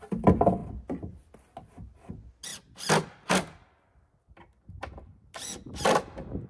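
Wooden siding boards being set against an outhouse's wood stud framing and fastened with a cordless drill driving screws: a run of uneven knocks and thumps of wood on wood, with a few sharp clacks.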